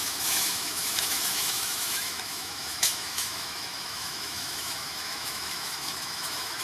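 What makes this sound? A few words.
forest ambience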